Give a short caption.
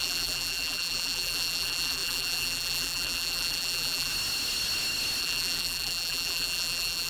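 F-15 fighter's twin F100 turbofan engines running on the ground at a steady setting, with a steady high whine over the jet noise.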